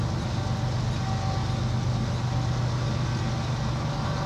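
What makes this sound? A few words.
diesel locomotive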